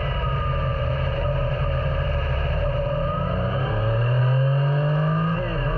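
Yamaha Niken's three-cylinder engine under way, revs climbing from about three seconds in, dropping briefly a little past halfway, then climbing again.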